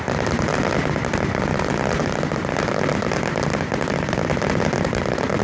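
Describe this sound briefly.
A dense fireworks barrage: many shells burst in quick succession, and their reports and crackling run together into one steady, loud wash of sound with no pause.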